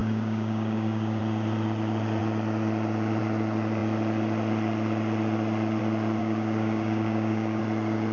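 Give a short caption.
Food truck's wall-mounted exhaust fan running, blowing air out through its louvered vent: a steady motor hum over a rush of air.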